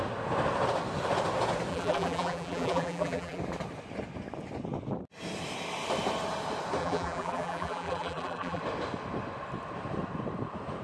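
Diesel limited express train (JR Shikoku's Uwakai) crossing a girder bridge, its wheels clattering on the rails. The sound breaks off abruptly a little over halfway through, and a single KiHa 32 diesel railcar is then heard running toward the listener with a faint steady tone.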